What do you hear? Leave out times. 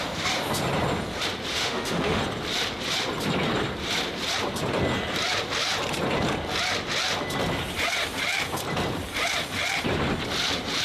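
Artificial-grass tufting machine running, making a steady repeating mechanical rhythm of strokes with rubbing and squeaking.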